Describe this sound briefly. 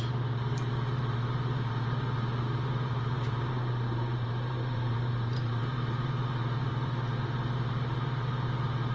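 A metalworking machine's electric motor running steadily with a strong, even low hum.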